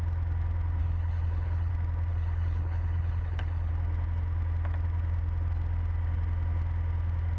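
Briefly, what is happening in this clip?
Cessna 150's four-cylinder Continental O-200 engine idling steadily, heard inside the cockpit, while the plane holds on the runway before the takeoff roll. A few faint ticks can be heard over the drone.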